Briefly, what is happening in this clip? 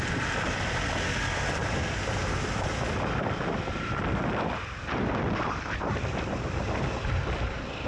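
Wind buffeting the microphone of a camera held out from a moving scooter, a dense low rumble mixed with the scooter's running and passing road traffic.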